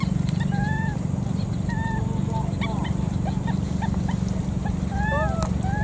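Baby macaque giving short, arched squeaking calls: one about half a second in, another a second later, then a quick cluster near the end. A steady low hum runs underneath.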